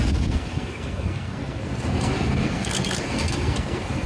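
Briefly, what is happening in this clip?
City street traffic.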